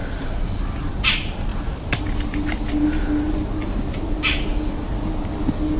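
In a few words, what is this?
puppy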